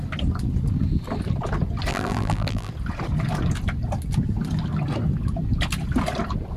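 Water slapping irregularly against the hull of a small fishing boat, over a steady low rumble.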